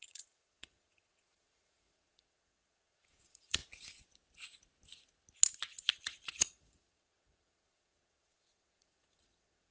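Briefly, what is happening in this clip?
Slime being pressed and worked by hand, making rapid sticky clicks and crackles in three short spells with silence between.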